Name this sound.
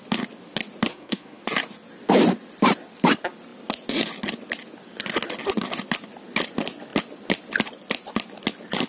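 scissors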